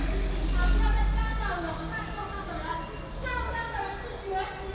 Qingdao E. Rd., Taipei City - Labor protest
Labor protest, Traffic sound
2 December 2016, 12:32